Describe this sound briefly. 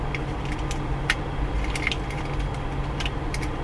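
Fingernails picking and peeling protective plastic film off a plastic action figure's armour: scattered small irregular clicks and crinkles, a couple of them sharper.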